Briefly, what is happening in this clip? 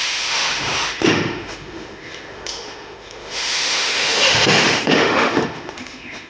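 Thin plywood sheets being handled.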